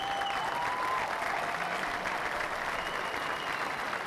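Large crowd applauding steadily, with whistles in the first second and again about three seconds in.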